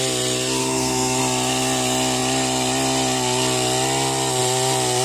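Petrol STIHL chainsaw at full throttle cutting into a standing tree trunk. The engine note holds steady, dipping slightly now and then as the chain bites into the wood.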